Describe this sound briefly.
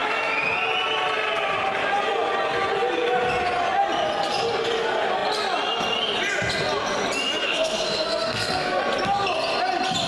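Basketball game sound in a large gym hall: the ball bouncing on the hardwood court amid continuous voices from players and spectators.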